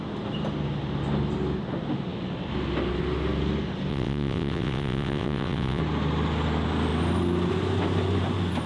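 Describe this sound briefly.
Tatra off-road truck's diesel engine running under load as the truck drives by, its pitch stepping up and down with the throttle.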